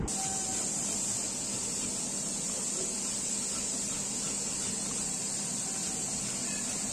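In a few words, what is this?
hiss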